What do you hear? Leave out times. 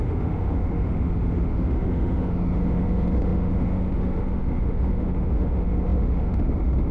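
Spec Miata's four-cylinder engine running hard at fairly steady revs, heard loud from inside the car, over a heavy low rumble.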